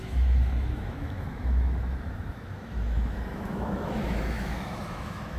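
Road traffic: a car passing, its noise swelling about four seconds in, over repeated low rumbles about every second and a half.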